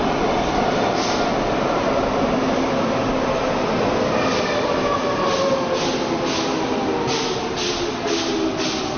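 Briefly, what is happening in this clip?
Stockholm subway train pulling in.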